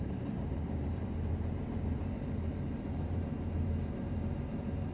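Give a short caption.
Bus engine and road noise heard from inside the passenger cabin.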